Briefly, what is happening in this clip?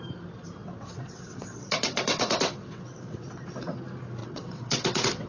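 Wooden mallet tapping a thin wooden slat rail home in a chair frame.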